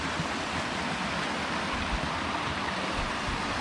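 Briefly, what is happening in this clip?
Steady rushing of stream water flowing over rocks, an even unbroken hiss throughout.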